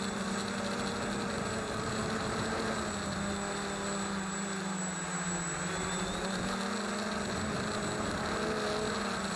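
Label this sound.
quadcopter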